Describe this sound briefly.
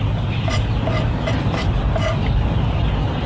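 Kitchen knife chopping green onions on a thick wooden chopping board.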